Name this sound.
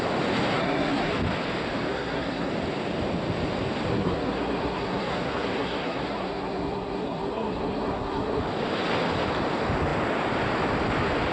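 ocean surf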